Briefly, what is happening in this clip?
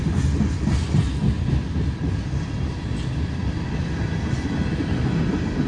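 Tank cars of a freight train rolling past on the rails, a steady low rumble.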